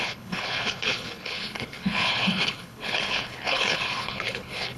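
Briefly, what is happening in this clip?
Small wet container being scrubbed by hand: irregular scraping and rubbing strokes as a child's hand works around the inside, with wet swishes.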